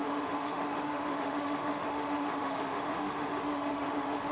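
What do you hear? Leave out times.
Hotpoint WT960 front-loading washing machine running mid-cycle: a steady mechanical hum with a constant pitch.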